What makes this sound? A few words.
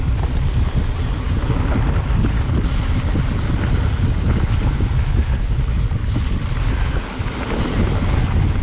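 wind noise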